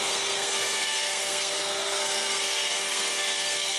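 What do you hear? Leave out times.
Table saw ripping a sheet of 3/4-inch MDF lengthwise.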